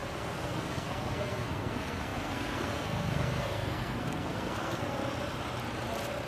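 Street traffic with motorbike engines running past close by, loudest about halfway through.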